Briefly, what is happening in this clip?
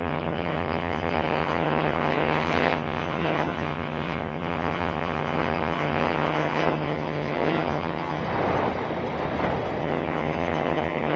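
Wind rushing over the microphone of a moving motorcycle, with the motorcycle's running noise underneath, steady through the ride.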